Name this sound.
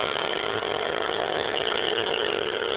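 RC plane motor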